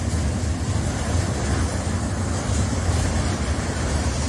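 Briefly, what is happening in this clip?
Intermodal freight train's pocket wagons carrying semi-trailers rolling past: a steady, unbroken rumble of wheels on rail, heaviest in the low end.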